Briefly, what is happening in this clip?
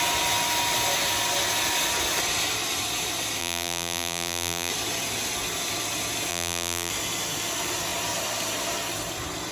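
Large vertical band saw ripping a squared teak log into boards: a steady, dense cutting hiss of the blade in the wood.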